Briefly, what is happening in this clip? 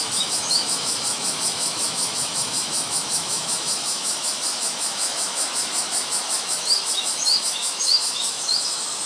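Japanese tit singing.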